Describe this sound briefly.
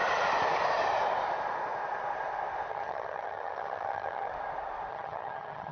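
LNER A4 class three-cylinder Pacific steam locomotive 60019 Bittern and its train of coaches passing at speed.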